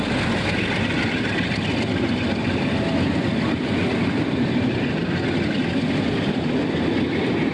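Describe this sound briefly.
Class 47 diesel locomotive hauling InterCity coaches past close by.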